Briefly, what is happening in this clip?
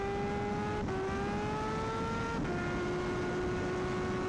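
Kawasaki Ninja H2's supercharged inline-four engine pulling under throttle, its note climbing steadily.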